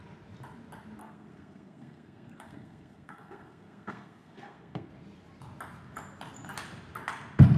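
Celluloid table tennis ball clicking off bats and the table: scattered single clicks at first, then a quick rally whose hits come faster and louder from about halfway. A loud thud near the end is the loudest sound.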